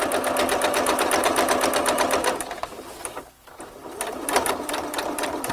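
Domestic electric sewing machine edge-stitching a hem in knit fabric, running with a fast, even stitch rhythm. It stops a little under two and a half seconds in, and softer, uneven machine sounds follow.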